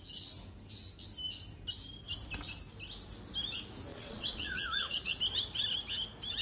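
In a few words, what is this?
bird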